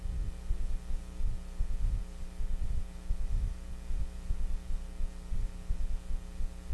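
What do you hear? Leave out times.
Low, irregular rumbling pulses and a steady electrical hum.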